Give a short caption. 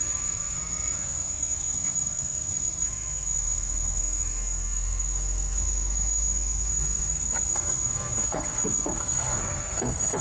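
In-car dashcam sound of a car driving: steady road and engine noise with a constant high-pitched whine.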